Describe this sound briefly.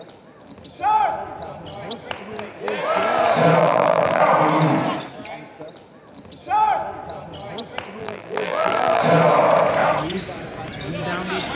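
Basketball game sounds on a hardwood court: the ball bouncing, sharp short squeaks of sneakers on the floor, and players' and spectators' voices echoing in a large, mostly empty arena.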